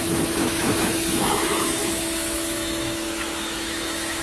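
Greenworks 1.2 GPM electric pressure washer running with a steady hum, its jet of water hissing as it blasts caked dirt off a van's bumper and rear panels.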